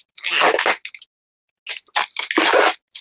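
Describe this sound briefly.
Plastic shrink-wrap crinkling in short, irregular bursts as it is peeled off a cardboard card-game box.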